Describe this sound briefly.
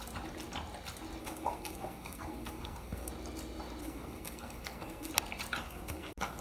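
A dog eating raw ground meat from a stainless steel bowl: faint wet smacking and lapping with many small clicks. A low steady hum runs underneath.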